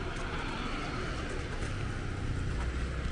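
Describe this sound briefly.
Street traffic on a beachfront road.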